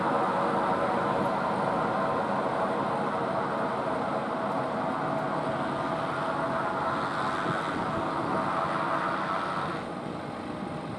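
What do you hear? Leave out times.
Beechcraft King Air 200 twin turboprop engines (Pratt & Whitney PT6A) running at taxi power: a steady turbine whine with propeller drone.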